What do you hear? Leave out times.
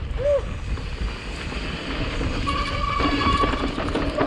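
Mountain bike riding down a dirt trail: a steady low rumble of wind on the microphone and tyres on the ground.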